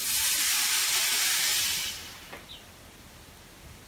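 A long breath blown out through the mouth, a steady hiss that swells and fades over about two seconds: the exhale cued for the corkscrew's leg rotation.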